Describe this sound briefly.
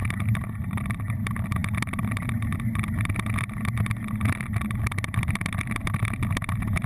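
Mountain bike rolling over a muddy dirt trail, heard through a handlebar-mounted action camera: a loud, steady low rumble of tyre, frame vibration and wind, with a constant fine rattle.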